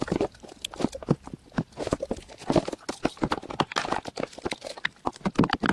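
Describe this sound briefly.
Irregular clicks, knocks and light rattles of gloved hands working a repaired ABS/ESP hydraulic unit back into place in a car's engine bay, with metal and plastic parts tapping together.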